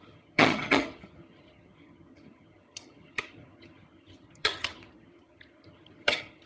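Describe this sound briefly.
Metal spoon clinking and scraping against a stainless steel bowl while stirring raw mango pieces into jaggery syrup.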